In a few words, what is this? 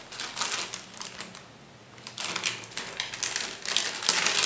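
plastic bag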